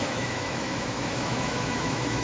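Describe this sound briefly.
Automatic carpet washing machine running, its rotating brush heads scrubbing a carpet fed along the conveyor: a steady mechanical drone with a constant whine and a couple of brief sharp clicks.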